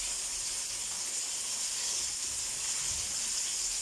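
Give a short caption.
Hot oil sizzling steadily as battered chicken strips deep-fry in a frying pan.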